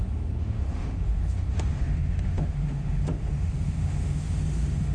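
Steady low rumble of a car's engine and tyres heard from inside the cabin while driving, with a few faint clicks.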